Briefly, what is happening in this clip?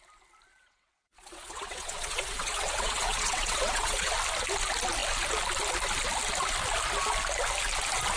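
Steady rush of running water.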